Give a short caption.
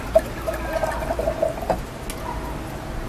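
Red wine being poured from a bottle into a wine glass.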